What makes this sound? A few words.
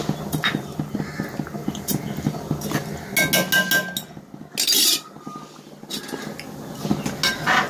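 rice pouring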